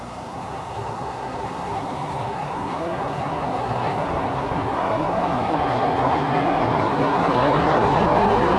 Berlin: Vermessungspunkt Friedel- / Pflügerstraße - Klangvermessung Kreuzkölln ::: 09.11.2012 ::: 01:22
Berlin, Germany, 9 November 2012, 01:22